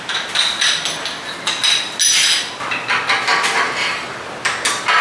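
Metal bicycle parts clinking as a quill stem is fitted into the headset: a series of sharp metallic clinks and taps, some ringing briefly, the loudest a little over two seconds in and another just before the end.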